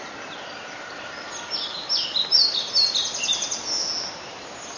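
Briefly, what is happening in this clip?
A songbird singing.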